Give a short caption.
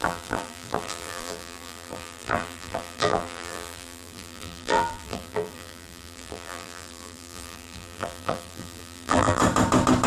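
Wooden spoon stirring onions and tomato paste as they sizzle in a stainless steel pot, with scattered knocks of the spoon against the pot.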